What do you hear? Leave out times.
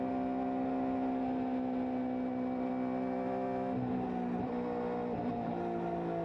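Benelli TNT600i's inline-four engine running on the move.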